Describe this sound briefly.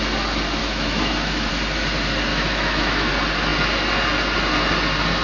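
CNC oscillating-knife gasket cutter cutting a gasket sheet. Over a steady rushing noise.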